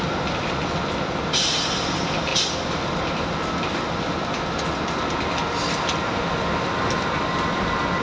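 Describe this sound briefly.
Scania N94UD double-decker bus under way, heard from the upper deck: the steady drone of its nine-litre five-cylinder diesel under a constant wash of road and tyre noise with body rattles.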